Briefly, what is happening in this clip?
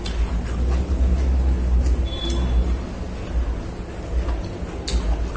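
Eating by hand: small scattered clicks and wet smacks of fingers working rice and pork curry on a plate and of chewing, over a low rumble.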